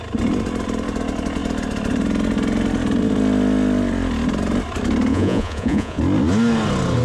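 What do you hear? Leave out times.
Enduro motorcycle engine being revved up and down again and again as the bike is ridden.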